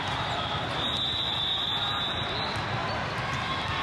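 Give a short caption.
Echoing background din of a large hall full of volleyball courts: many overlapping voices and shouts, with scattered sharp knocks of balls being hit and bouncing. Short high whistle-like tones sound a few times.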